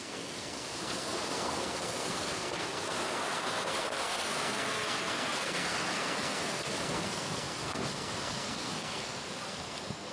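Mercedes-Benz Arocs 8x8 diesel truck driving through a muddy water-filled track: water splashing and tyres churning mud, with the engine under it and a few knocks. It grows louder to a peak about halfway through as the truck passes close, then fades.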